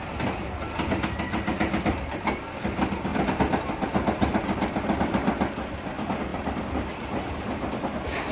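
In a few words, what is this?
amusement ride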